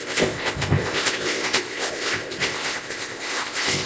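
Wooden spoon stirring a thick ricotta cheese filling in a stainless steel bowl: a run of irregular scrapes and taps against the metal.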